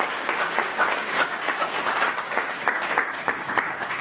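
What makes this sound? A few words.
applause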